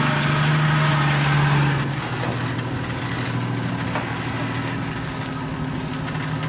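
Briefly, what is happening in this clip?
Jeep Wrangler engine running at low speed while the Jeep crawls over boulders.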